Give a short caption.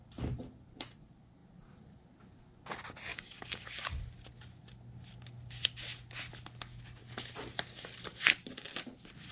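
Paper sheets and a thin plastic wrapper rustling and crinkling as they are handled on a wooden table.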